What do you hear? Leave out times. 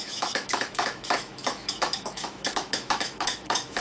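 Wire whisk beating eggs in a ceramic bowl.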